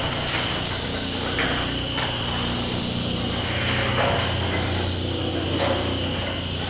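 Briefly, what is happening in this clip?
Large belt-driven flatbed cylinder printing press running.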